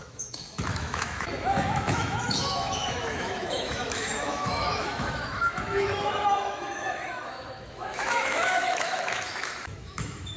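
Gym sounds during a basketball game: the ball bouncing on the hardwood floor, with players and spectators shouting, loud from about half a second in and dropping off near the end, in the echo of a large hall.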